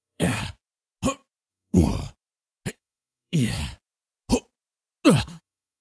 Man Jumping Noises
A man who likes to jump from one cliff to another. Sometimes he falls.
man, voice, rpg, jumping, exhausted, human, male